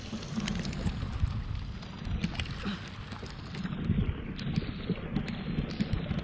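Heavy rain falling on a small wooden outrigger fishing boat and the sea around it, with scattered sharp drop hits, water washing along the hull and wind on the microphone.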